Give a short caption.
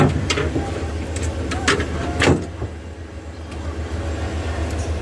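Small screwdriver clicking and tapping against the switch-setting discs of a transformer winding temperature indicator.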